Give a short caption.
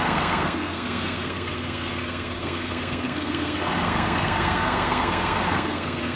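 Richpeace four-head CNC sewing machine stitching a quilt pattern through fibre-filled jacket panels: a fast, steady needle clatter over a motor hum.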